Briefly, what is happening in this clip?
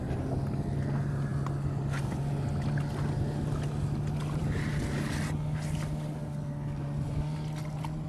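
Small outboard motor running at a steady, unchanging pitch, with choppy water and wind on the microphone.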